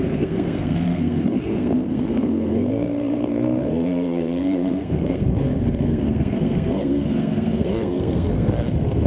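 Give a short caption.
Suzuki RM250 two-stroke single-cylinder motocross engine heard onboard under hard riding, its pitch rising and falling over and over as the throttle is opened and closed and the gears change.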